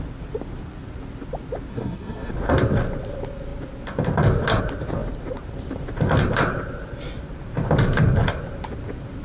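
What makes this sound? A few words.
guinea pig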